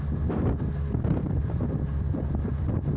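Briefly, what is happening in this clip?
Wind buffeting the microphone over the steady low drone of a ship's engine, with the rush of the churning wake behind the stern.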